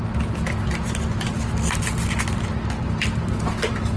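Small handling clicks and knocks from a Kit-Cat clock's battery compartment as C cell batteries are fitted: a few sharp taps and rattles, the loudest about two seconds in, over a low steady hum.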